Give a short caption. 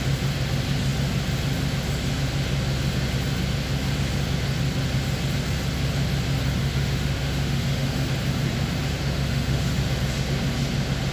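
Steady low drone of a ferry's engine heard from the lower deck, over a constant rush of water and wind.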